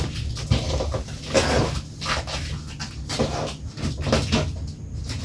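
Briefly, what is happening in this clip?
Cutter slitting and scraping at the packing tape on a cardboard carton: a run of short, irregular scratching strokes on the cardboard.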